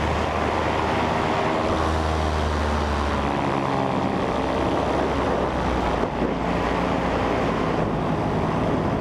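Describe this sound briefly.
Nitro 200 paramotor engine and propeller running steadily in flight, the pitch wavering slightly up and down as the throttle shifts.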